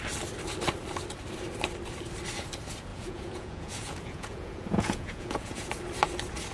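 Crisp polymer banknotes rustling and crackling as they are leafed through and counted by hand, with irregular sharp clicks of notes snapping against each other, a little denser about four and a half seconds in.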